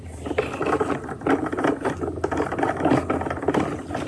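Rapid, irregular clicking and rattling of a wooden toy crane's plastic spool being turned by hand to reel in its string.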